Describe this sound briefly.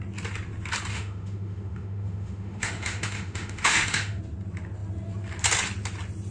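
Plastic shape blocks clacking and rattling inside a plastic shape-sorter cube as it is handled and turned, about six short sharp clatters spread through, over a low steady hum.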